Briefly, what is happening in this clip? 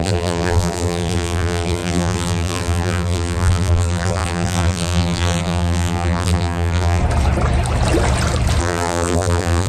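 Small lake waves lapping and trickling at the shore over a steady low rumble of wind on the microphone.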